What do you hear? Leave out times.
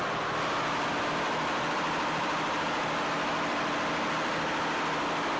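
Detroit Diesel 6-71 inline-six two-stroke diesel idling steadily, freshly cold-started without ether or starting fluid.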